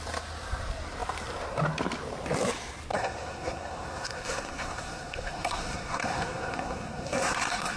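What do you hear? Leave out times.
Skateboard wheels rolling over the concrete of a pool-style bowl.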